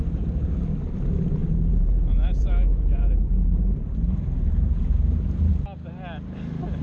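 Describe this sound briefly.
Jet ski engine running steadily, with wind buffeting the microphone and water rushing past the hull.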